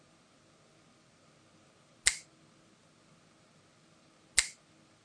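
Two sharp, snap-like clicks about two and a half seconds apart, each dying away quickly, over faint room tone.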